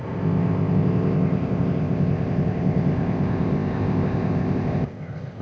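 Airliner cabin noise: the steady rumble of the jet engines and airflow heard from a window seat. It cuts off abruptly about four and a half seconds in.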